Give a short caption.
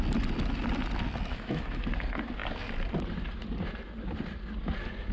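Transition Patrol enduro mountain bike being ridden: tyres rolling over dirt trail and stone path, with frequent small clicks and rattles from the bike over a steady low wind rumble on the microphone.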